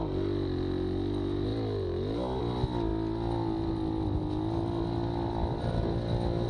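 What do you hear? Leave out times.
Dirt bike engine running while being ridden, its revs rising and falling several times with the throttle.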